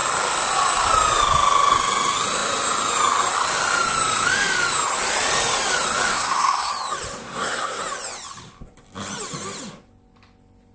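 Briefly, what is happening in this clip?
Corded electric drill spinning a round scrubbing brush on sofa upholstery, its motor whine wavering in pitch.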